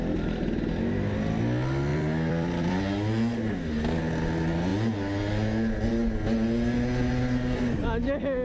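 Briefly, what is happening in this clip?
Two-stroke Vespa scooter engine heard from the rider's seat while under way, its pitch climbing and dropping several times as it is revved up and backed off.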